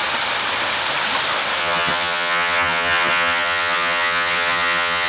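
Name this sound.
stream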